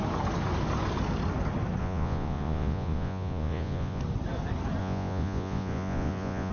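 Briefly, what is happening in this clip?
Early brass-era car engines running with a heavy low rumble as the cars pull away one after another.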